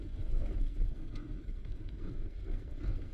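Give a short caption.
Mountain bike descending over grass and dirt, heard through a helmet-mounted camera: a steady rumble of tyres and wind on the microphone, with a few sharp clicks and rattles from the bike.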